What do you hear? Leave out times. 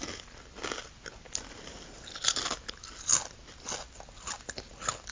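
Crunchy orange snacks being bitten and chewed close to a wired earphone's microphone.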